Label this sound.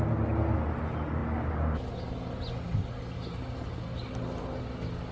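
machine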